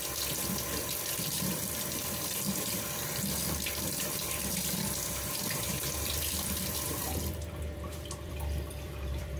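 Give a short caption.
Water running from a tap into a sink, splashing steadily.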